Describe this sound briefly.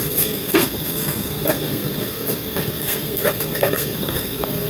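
A pen nib scratching on paper in short, irregular strokes as letters are written out by hand, over a faint steady hum.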